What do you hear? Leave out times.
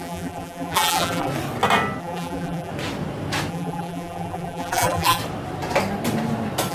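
Metal spatula clinking and scraping against a metal wok while stirring a thick sauce.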